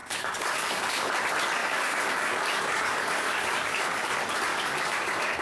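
Audience applauding, starting all at once and holding steady.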